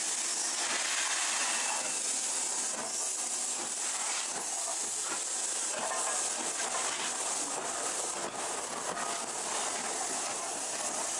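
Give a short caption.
LNER B12 4-6-0 steam locomotive running slowly past with a steady hiss of steam.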